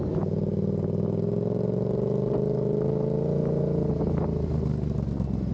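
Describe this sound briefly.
Sport motorcycle engines running at low speed as the bikes ride off.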